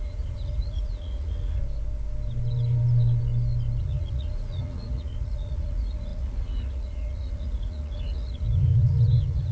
heinerscheid, wind mill
At a wind mill tower of an older wind energy plant. The low sound of a regular mechanic move plus some metallic accents.
Heinerscheid, Windmühle
Bei einer Windmühle von einem älteren Windenergiepark. Das tiefe Geräusch von der regelmäßigen mechanischen Bewegung sowie einige metallene Akzente.
Heinerscheid, éolienne
Le mât d’une éolienne dans une ancienne ferme éolienne. Le bruit bas d’un mécanisme régulier plus quelques bruits métalliques.
Project - Klangraum Our - topographic field recordings, sound objects and social ambiences